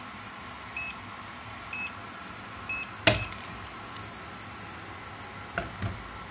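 Mug heat press controller beeping four times, about once a second, as its timer counts down to zero at the end of the pressing cycle. Then a loud clunk as the press's clamp lever is thrown open, followed by two smaller knocks and a light rustle as the paper-wrapped mug is handled.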